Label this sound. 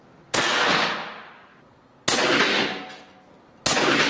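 air rifle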